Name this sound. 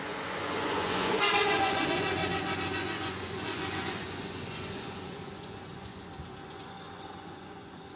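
vehicle horn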